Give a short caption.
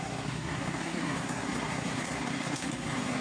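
An engine running steadily at idle, a constant low hum.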